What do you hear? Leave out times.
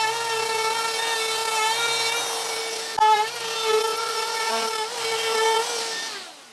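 Compact wood router running at high speed and cutting a groove along the edge of a wooden threshold board for a J-hook interlocking threshold strip. It makes a steady high whine in two passes, with a few light knocks between them.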